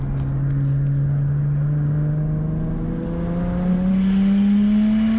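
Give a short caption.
BMW N54 inline-six with a single-turbo kit, heard from inside the cabin, pulling hard under full throttle. Its note rises steadily from about 2500 to 4500 rpm.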